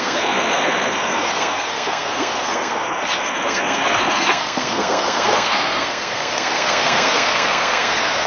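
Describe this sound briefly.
Sea surf washing on a sandy beach, a steady hiss of waves.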